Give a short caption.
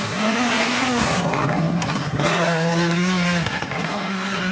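WRC Rally1 hybrid rally cars (turbocharged 1.6-litre four-cylinders) driving hard through a stage one after another. Their engines rev up and drop back over and over through fast gear changes and downshifts.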